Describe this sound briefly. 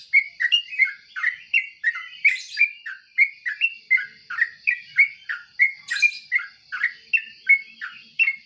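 Yellow-vented bulbul chirping.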